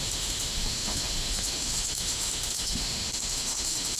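Computer keyboard typing: a quick, irregular run of faint key clicks as a line of text is typed.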